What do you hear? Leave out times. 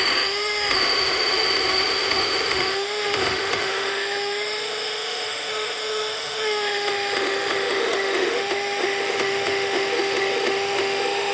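Battery-powered trim router with a flush-trim bit running steadily as it cuts all the way through MDF along a circle jig. Its high whine dips briefly in pitch a few times as the bit bogs under load.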